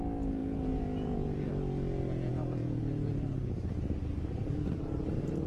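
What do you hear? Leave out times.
A Kawasaki Z250's parallel-twin engine heard from the bike while riding, its revs rising and falling as the rider accelerates, eases off and shifts, with wind rushing over the action-cam microphone.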